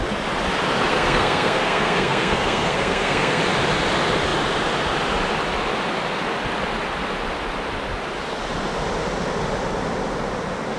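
Small waves breaking in the shallows and foamy swash rushing up and draining back over a sandy beach, swelling a second or two in and easing off later before rising again.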